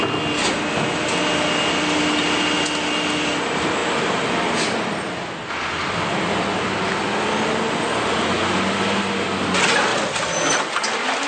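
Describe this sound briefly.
Pak-Mor rear-loader garbage truck running steadily with a held hum while carts are tipped into the hopper.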